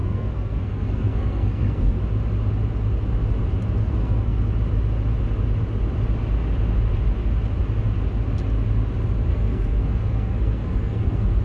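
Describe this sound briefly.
Steady low rumble of a car in motion, heard from inside the cabin: tyre and engine noise on a wet road.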